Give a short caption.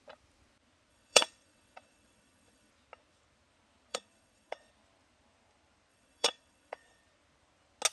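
Cleaver knocking on a wooden chopping board.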